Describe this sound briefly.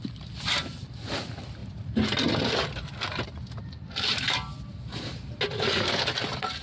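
Steel bar striking and prying at the concrete of a tomb niche.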